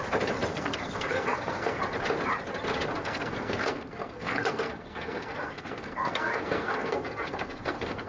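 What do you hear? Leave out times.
Wheeled sled-dog training cart rolling on a gravel trail behind a running dog team: a steady, busy rattle and clatter of the cart's frame and wheels over gravel.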